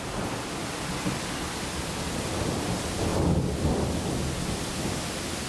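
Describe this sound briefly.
Thunder rumbling over heavy, steady rain, with two louder rolls.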